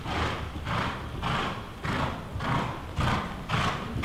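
Horse cantering on sand footing: muffled beats about twice a second, in the rhythm of its stride.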